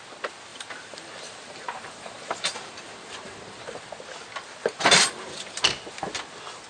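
Scattered clicks and knocks of a wooden casket being handled and set onto a metal graveside lowering-device frame, with a louder sliding scrape lasting about half a second about four and a half seconds in, then a few more knocks.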